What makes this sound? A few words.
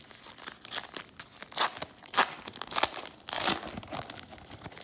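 card pack wrapper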